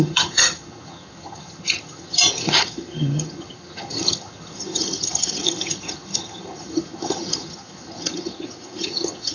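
Eating sounds of chicken and rice being chewed close to the microphone, with soft mouth noises throughout. In the first couple of seconds there are a few sharp clinks of a metal spoon and fork against the plate.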